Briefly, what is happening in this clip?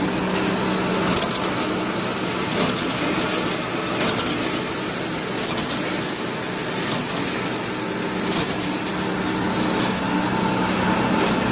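Wire straightening and cutting machine for 3–8 mm ribbed steel wire running: a loud, steady mechanical din with a constant hum, broken by frequent metallic clicks and knocks.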